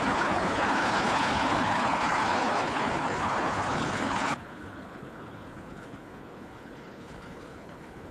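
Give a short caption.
Street traffic noise in three takes.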